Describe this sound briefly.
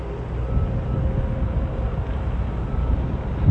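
Cat 304 mini excavator's diesel engine running steadily while the machine swings and works its boom and bucket, with a steady hydraulic whine over the low engine note.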